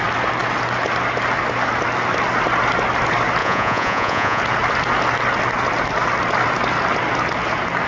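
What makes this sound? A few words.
applause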